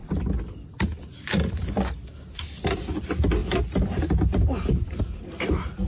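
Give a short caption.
Irregular sharp knocks and clatter over low rumbling handling noise as a hooked fish is fought from a plastic kayak with a baitcasting rod and reel.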